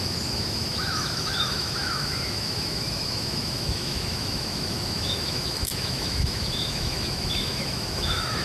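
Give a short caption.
Crickets chirping steadily in a high, even drone, with a few short bird chirps.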